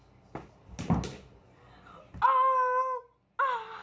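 A couple of short thumps about a second in, then a boy's long, high-pitched wordless cry held on one note, followed by a shorter falling cry near the end.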